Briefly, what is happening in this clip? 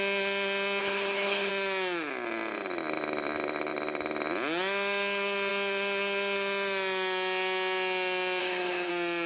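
K&B .61 model airplane glow engine, modified by C.F. Lee, running on a test stand with its throttle being worked.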